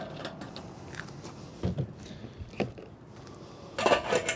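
A few light knocks and clicks from handling a plastic funnel at the fuel filler of a small Honda GX engine's tank, then a quick run of clicks near the end as the fuel cap goes back on.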